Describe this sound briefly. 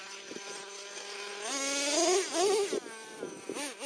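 Traxxas T-Maxx nitro RC truck's modified 3.3 two-stroke glow engine with a drilled-out resonator pipe, revving hard and easing off again and again, its pitch rising and falling with the throttle.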